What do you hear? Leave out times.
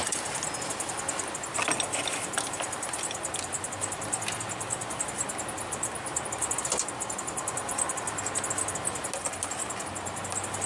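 Hand tools and metal parts clinking and clicking while a replacement vacuum pump is fitted and its bolts are turned with a wrench.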